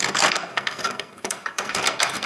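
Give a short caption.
A key being inserted and turned in a door lock.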